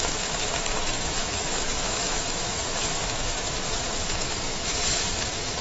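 Rack of spare ribs sizzling faintly on a small portable grill: a steady soft hiss with tiny crackles.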